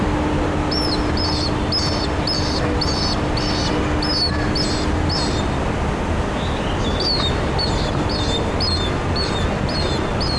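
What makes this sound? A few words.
bird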